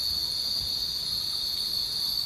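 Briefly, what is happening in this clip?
Many small glass wind chimes (fūrin) jingling together into a steady, high-pitched shimmer that grows louder.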